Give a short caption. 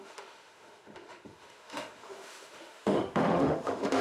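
A flat steel plate handled on a wooden workbench: it is picked up, set down and slid, with clanks and scrapes.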